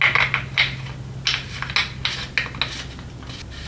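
Primary cover access plug on a Harley-Davidson Ironhead Sportster being screwed in by hand: a series of light, irregular clicks and small scrapes.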